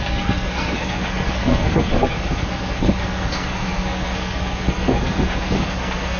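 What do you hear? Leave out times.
Diesel engine of heavy earthmoving equipment running steadily at low speed, a continuous low drone.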